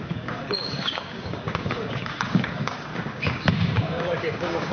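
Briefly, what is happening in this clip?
Table tennis balls clicking off bats and tables in rallies, at this and neighbouring tables, amid the chatter of voices in the hall.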